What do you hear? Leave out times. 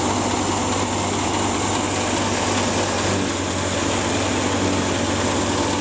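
Tractor-driven wheat thresher running steadily as wheat sheaves are fed into it, a constant mechanical drone of the threshing drum and the tractor engine that drives it.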